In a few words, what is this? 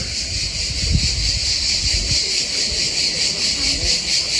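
cicada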